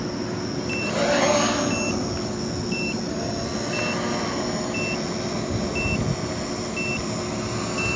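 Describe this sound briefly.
Small quadcopter's electric motors and propellers whining steadily in flight.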